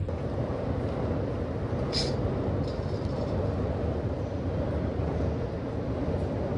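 City street ambience at night: a steady rumble of passing traffic, with a short high hiss about two seconds in.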